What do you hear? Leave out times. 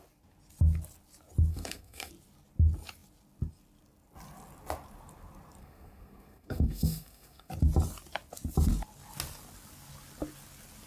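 A white spatula working meringue and matcha batter in a stainless steel mixing bowl, making a series of short, soft knocks and scrapes.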